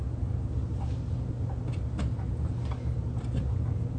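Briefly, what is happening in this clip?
Scattered light clicks and taps of a hand working at the bed's shipping screws inside a 3D printer's enclosure, over a steady low hum.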